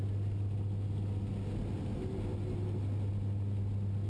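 Jump plane's engine running steadily, heard inside the cabin as a loud, even low hum with rushing noise over it.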